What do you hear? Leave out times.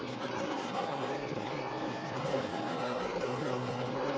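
Motorboat engine running steadily at cruising speed, with the rush of water from the wake and wind.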